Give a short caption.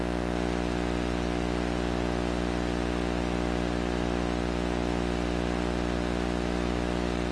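Steady drone of an idling engine.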